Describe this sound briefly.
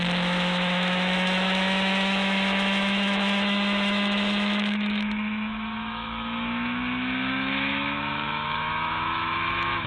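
Honda CBR1000RR's inline-four engine heard close up at track speed.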